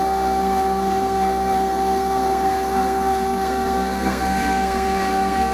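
3 HP masala spice pulveriser running steadily while whole spices are fed in and ground: a loud, unchanging motor drone with a steady whine over it.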